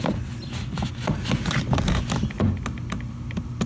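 Scattered light plastic clicks and knocks as fingers work at a Honda door's master power-window switch panel, pulling it loose from its clips in the armrest. The sharpest click comes a little past halfway.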